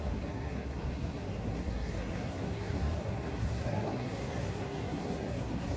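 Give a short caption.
Intermodal freight cars, flatcars with trailers and double-stack well cars, rolling steadily past: a continuous rumble of steel wheels on rail with clickety-clack over the rail joints.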